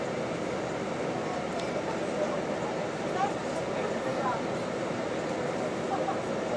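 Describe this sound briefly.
Steady hum inside a stationary bus, its engine idling, with faint indistinct voices of passengers.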